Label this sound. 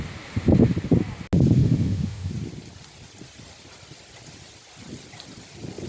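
voices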